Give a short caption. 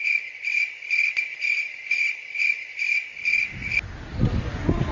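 Cricket chirping.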